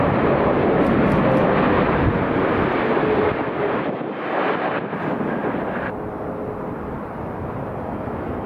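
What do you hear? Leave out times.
Jet engines of a Swiss Boeing 777 running loud on the runway, an even roar with a faint tone sliding slowly down.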